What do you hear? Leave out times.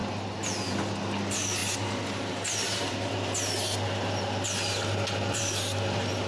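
Vertical form-fill-seal packing machine running in its bagging cycle.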